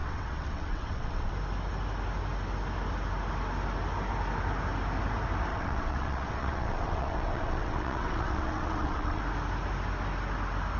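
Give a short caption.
A car passes by the camera along the road.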